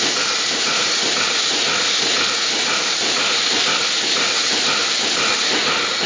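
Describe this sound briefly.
Water hose spraying with a steady, loud hiss that swells and dips as the jet moves, over the regular pulsing of a running milking machine.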